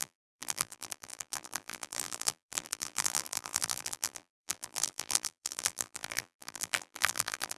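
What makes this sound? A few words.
typing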